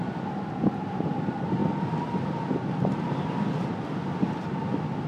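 Wind howling around a cable car cabin, heard from inside: a steady whistling tone that wavers slightly in pitch over a rushing noise, with a couple of sharp knocks from the cabin.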